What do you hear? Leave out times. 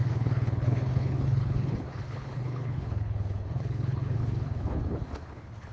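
Engine of a small off-road vehicle running steadily as it is ridden along a road. Its note drops back and picks up again a few times.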